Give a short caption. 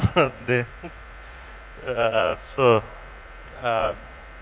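A steady electrical hum from the microphone and sound-system chain, under a man's few short, hesitant words spoken into a handheld microphone.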